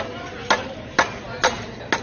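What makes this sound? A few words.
knife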